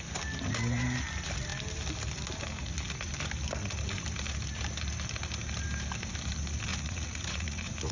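Fire in a grill stove crackling under a fish roasting on foil, with a steady low rumble and small scattered crackles. Sharper pops come about three and a half seconds in and again about seven and a half seconds in.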